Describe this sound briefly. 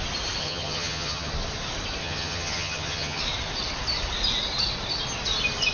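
Crickets trilling.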